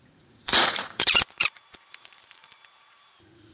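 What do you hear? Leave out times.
Hatsan Jet II .22 PCP air pistol firing.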